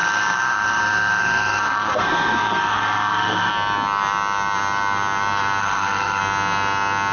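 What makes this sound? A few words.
hair clipper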